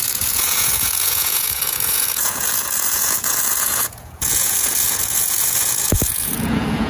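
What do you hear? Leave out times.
Wire-feed (MIG) welding arc crackling and hissing steadily as steel tube is welded onto the log splitter beam.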